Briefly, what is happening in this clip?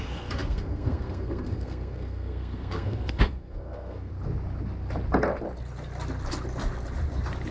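Steady low hum of a fishing boat's engine running, with wind buffeting the microphone in gusts and scattered knocks and clicks on deck.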